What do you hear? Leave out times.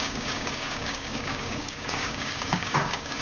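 A hand in a disposable plastic glove squishes and kneads a ground-meat mixture in a stainless steel bowl, with the glove crinkling, as the meat is worked until sticky.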